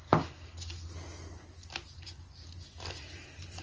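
Small parts being handled on a workbench during a chainsaw repair: one sharp click about a third of a second in, then a few faint scattered ticks over a steady low hum.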